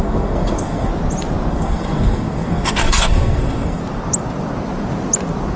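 Wind rumbling on the microphone, gusty, with several very short high chirps from small birds at the feeder. About two and a half seconds in there is one brief, louder, harsh sound.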